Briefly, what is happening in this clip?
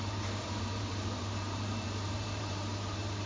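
AlterG Anti-Gravity Treadmill running, its blower keeping the sealed air bag pressurised.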